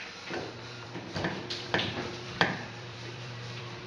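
Light metal clicks and taps of an adjustable wrench being set onto a shower head's nut, about five in the first three seconds, over a faint steady low hum.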